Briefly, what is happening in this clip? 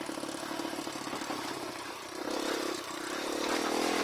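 Dirt bike engine running under a rider on a rocky trail, its revs rising and falling unevenly.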